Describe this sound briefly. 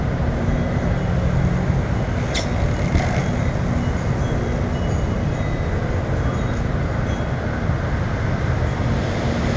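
Steady low outdoor rumble with a few faint sharp clicks.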